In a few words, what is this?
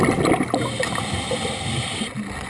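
air bubbles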